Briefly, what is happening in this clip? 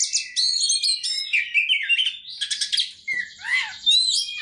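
Oriental magpie-robin singing a fast, unbroken run of varied whistles, chirps and trills.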